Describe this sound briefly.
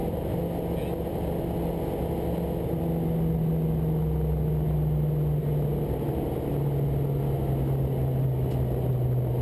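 Car engine under load heard from inside the cabin, with steady road and wind noise.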